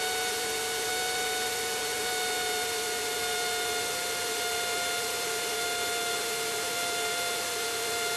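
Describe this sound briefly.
Steady cabin drone of a single-engine light airplane in flight: a high whine with overtones over an even hiss.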